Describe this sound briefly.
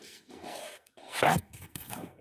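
Close handling noise: irregular rustling and scraping bursts, as of the phone brushing against chicken of the woods fungus.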